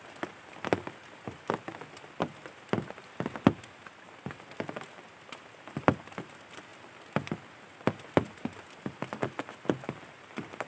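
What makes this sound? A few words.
rain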